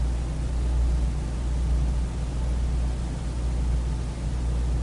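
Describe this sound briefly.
A steady low hum with a faint hiss over it: the background noise of the recording, with no other sound.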